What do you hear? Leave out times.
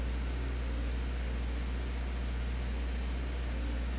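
Car engine idling steadily, heard from inside the cabin: a constant low hum that does not change.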